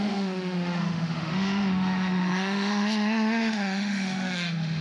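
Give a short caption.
Racing hatchback engines revving hard, one car after another, the engine note repeatedly climbing under acceleration and dropping as the driver lifts off and changes gear.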